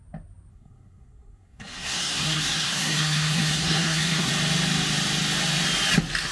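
Cordless drill running at a steady speed, its bit boring up into a hollow aluminium crossmember under the truck to make a hole for a rivet nut. It starts about two seconds in and stops sharply just before the end.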